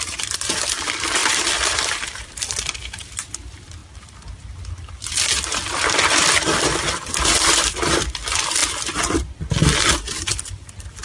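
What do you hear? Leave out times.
Fluffy white slime being squeezed, stretched and pulled apart by hand, crackling as it tears.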